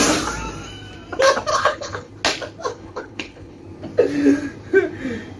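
Several men laughing out loud, with a few sharp claps among the laughs.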